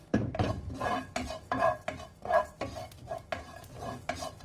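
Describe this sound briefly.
A spatula stirring and scraping fenugreek and cumin seeds around a nonstick pan as they roast.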